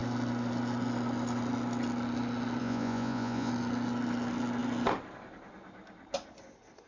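Bench-top mill-drill running with an end mill cutting into a steel truck flywheel: a steady motor hum under a rough cutting noise. About five seconds in, the machine is shut off and the sound falls away, followed by a few faint clicks.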